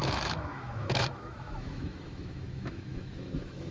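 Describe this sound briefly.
Drift cars' engines revving hard through drift runs, the pitch climbing and falling again and again as the drivers work the throttle.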